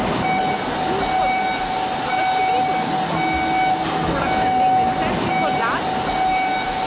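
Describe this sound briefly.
Industrial machinery noise.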